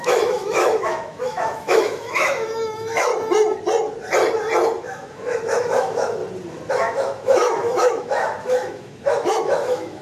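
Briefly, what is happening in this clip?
Shelter dogs barking and yelping over and over, one call after another with only brief pauses.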